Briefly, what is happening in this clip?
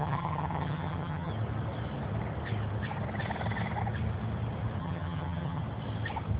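Baby raccoon kits crying.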